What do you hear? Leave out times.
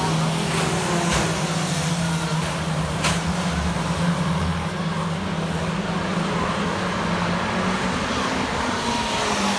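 A pack of saloon stock cars racing round a short oval, their engines running loud and steady, with cars passing close by and their pitch sliding as they go past.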